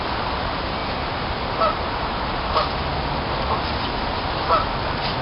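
Geese honking, a handful of short, faint calls spaced a second or so apart, over a steady low background hiss.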